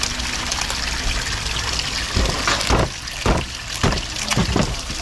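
Water running and splashing, over a steady low hum. From about two seconds in come about six sharp knocks or splashes, roughly one every half second.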